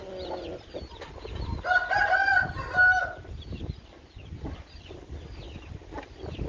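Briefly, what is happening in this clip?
A hen clucking and her chicks peeping steadily in short high chirps.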